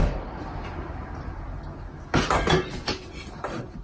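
Kitchen handling noises: a dull thump right at the start, then a short cluster of knocks and clicks about two seconds in and a few lighter ones after, from cookware and cooked meat being handled on a metal tray.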